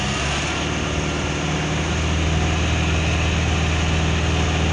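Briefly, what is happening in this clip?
Tractor engine running while its hydraulic tipping trailer unloads a load of sand.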